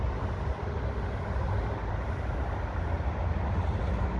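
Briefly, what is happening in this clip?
Wind buffeting the microphone outdoors: a continuous, uneven low rumble with a steady hiss above it.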